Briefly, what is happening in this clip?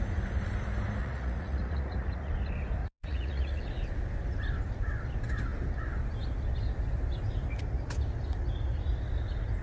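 Outdoor ambience with a steady low background rumble and a bird calling.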